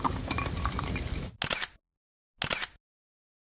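Aftermath of a Little Dan firecracker blast: a fading outdoor tail with faint crackles from the burning remains, cut off after about a second and a half. Then come two short clipped bursts of noise and dead silence.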